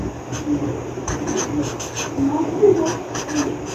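Felt-tip marker writing on lined notebook paper: a series of short, irregular scratching strokes of the tip across the page.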